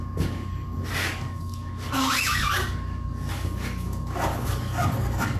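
Rubber excavator track being pulled and pushed by hand onto the undercarriage to seat it on the drive sprocket: scattered rubs and knocks, with a louder scraping rub about two seconds in, over a steady low shop hum.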